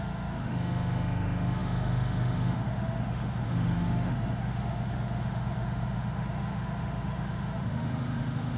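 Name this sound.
engine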